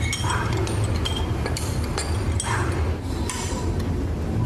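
Several light metallic clinks and taps as a metal ring is handled on a steel rod and set down on a steel bench vise, over a steady low hum.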